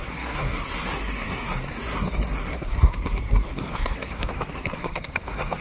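Hooves of ridden horses striking a dirt track in an irregular patter of clicks and knocks, over a low rumble of wind on the microphone. Two heavier thumps come about halfway through.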